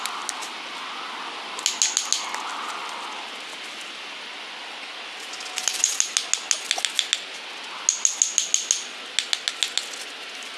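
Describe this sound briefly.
A wooden baton tapping the back of a small Gränsfors hatchet to drive it into a wet birch round, in quick runs of light, sharp knocks with a faint metallic ring: a group of four.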